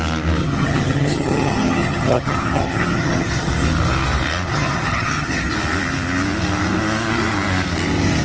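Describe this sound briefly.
Motocross dirt bike engines revving hard and dropping off over and over as riders work around the track, the pitch rising and falling with each throttle change.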